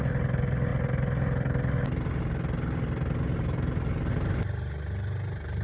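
Engine of a wooden motorized bangka (pump boat) running steadily under way, a loud, even drone. Its sound changes abruptly twice, about two seconds in and near five seconds.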